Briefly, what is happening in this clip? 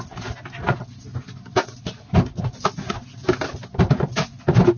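Plastic body-wash bottles and other toiletries being handled and set down on a shelf: irregular clacks and knocks.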